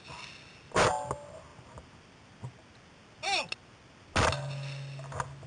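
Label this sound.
shotgun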